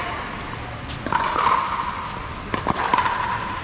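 A few sharp knocks of a plastic pickleball bouncing on the hard court and striking a paddle. From about a second in, a steady high-pitched drone runs underneath.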